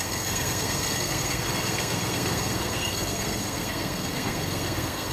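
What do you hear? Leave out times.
Fuel dispenser pumping diesel into a truck's steel fuel tank: a steady low mechanical hum with a rushing haze as the fuel flows.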